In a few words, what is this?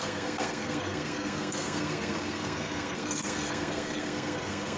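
spatula in pan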